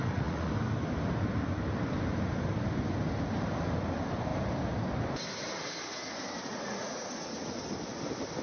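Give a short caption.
Jet airliners' turbofan engines running on the ground as they taxi and turn at the runway end: a whine that slides up and down over a steady rush.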